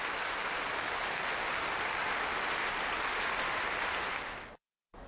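Large crowd applauding steadily, fading out and cutting off about four and a half seconds in.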